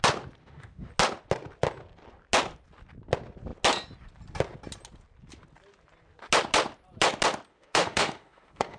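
Rapid pistol fire from an STI Edge in .40 S&W: about fourteen shots, spaced roughly a second apart at first, then after a short pause mostly in quick pairs about a fifth of a second apart.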